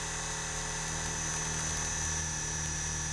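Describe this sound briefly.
Align T-Rex 600 RC helicopter, heard through a camera mounted on it, spooling up.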